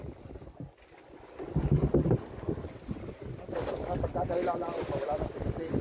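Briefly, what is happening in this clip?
Wind buffeting the microphone over the sea around a wooden outrigger fishing boat, with scattered knocks and clatter of gear on the deck.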